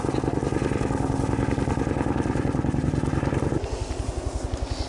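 A steady, rapidly pulsing motor drone, about a dozen pulses a second, dropping suddenly to a lower level about four seconds in.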